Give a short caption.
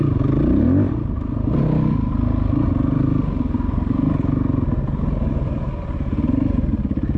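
Yamaha WR450F's single-cylinder four-stroke engine being ridden on dirt trails.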